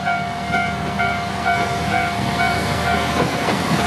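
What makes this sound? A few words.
crossing bell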